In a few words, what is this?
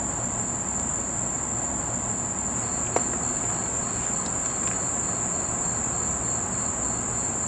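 cricket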